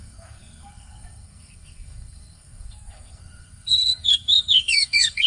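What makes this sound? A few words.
songbird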